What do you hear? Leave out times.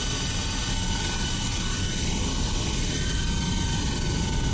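Esky Honey Bee V2 fixed-pitch electric RC helicopter hovering: a steady high whine from its motor and gears with the whir of the rotor, slowly growing louder.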